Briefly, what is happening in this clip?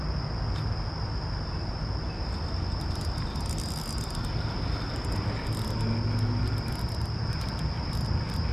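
Insects droning steadily in one high, thin unbroken note, over a low wind rumble on the microphone.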